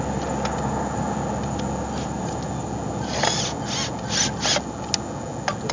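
Crickets chirring steadily. Around the middle come about four short rasping bursts, half a second apart, as a cordless drill-driver works a bolt on the scooter's engine casing.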